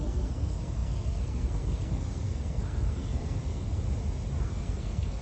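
Steady outdoor background noise, mostly a low rumble, with a few faint short bird calls about halfway through.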